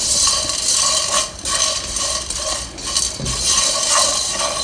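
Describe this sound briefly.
A spatula stirring and scraping whole spices being dry-roasted around a nonstick wok, in repeated scraping strokes.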